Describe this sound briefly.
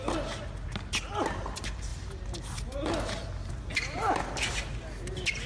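A long tennis rally heard from courtside.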